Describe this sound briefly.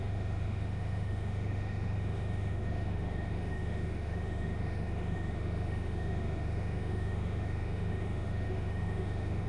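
Steady low rumble of a helicopter in flight, heard from inside the cabin, with a thin steady high whine above it.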